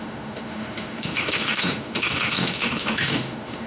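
Typing on a computer keyboard: a quick run of keystrokes beginning about a second in, with a short pause near the middle, stopping shortly before the end.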